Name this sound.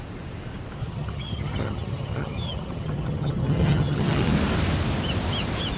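ocean waves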